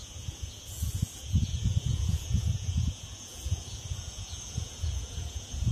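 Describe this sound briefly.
Insects trilling steadily in a high, unbroken drone, with irregular low rumbling on the microphone that comes and goes over it.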